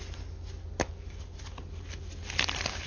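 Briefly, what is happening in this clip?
Reformed BSN gym chalk crushed by hand: dry crunching and crackling in repeated bursts, with sharp snaps as chunks break apart and softer rubbing of the loose powder between squeezes.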